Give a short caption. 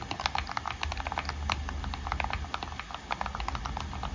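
Fast typing on a split mechanical keyboard.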